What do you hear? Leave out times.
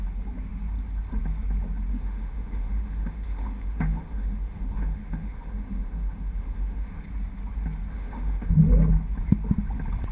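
Water rushing along the hull of a J80 sailboat under sail, with wind rumbling on the onboard camera's microphone.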